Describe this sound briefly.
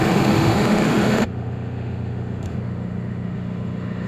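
A vehicle engine idling steadily with a low hum.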